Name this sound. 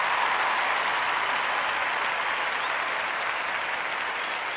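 applause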